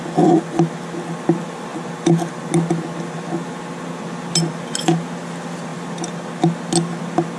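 Steel hand wrenches clinking against a choke cable's threaded fitting as a 16 mm open-end wrench tightens the nut while an adjustable wrench holds the fitting: a string of short, irregular metallic clicks, about eight in all.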